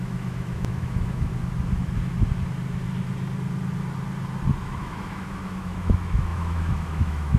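Low, steady engine rumble whose pitch steps down about four and a half seconds in, with a few short knocks over it.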